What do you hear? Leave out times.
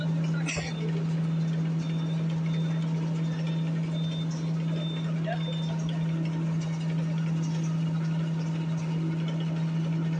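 Coconut husk shredder running at a steady speed, its three-phase induction motor and belt-driven rotor giving a constant low hum while husk fibre is fed into the hopper.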